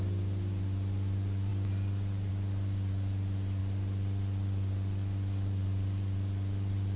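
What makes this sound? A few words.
hum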